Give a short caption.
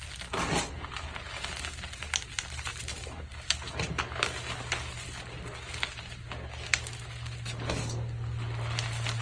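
Gym chalk being crushed and crumbled: a long run of irregular crunches and crackles.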